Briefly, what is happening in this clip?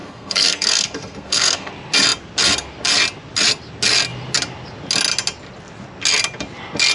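Hand socket ratchet being worked back and forth to run down a fastener.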